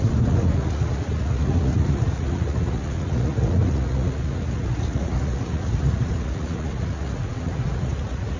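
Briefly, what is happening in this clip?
Heavy rain pouring steadily in a thunderstorm.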